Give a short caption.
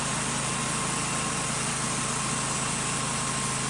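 Wood-Mizer LT35 bandsaw mill running steadily, its engine under load as the band blade saws through a walnut log.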